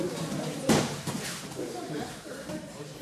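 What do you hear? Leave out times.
Voices talking and chattering in a judo training hall full of children practising on the mats.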